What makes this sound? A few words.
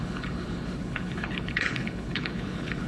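ice in glass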